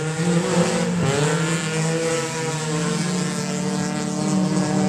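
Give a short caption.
Several race car engines running hard at once as the cars lap a dirt oval, their pitch rising and falling as the cars pass.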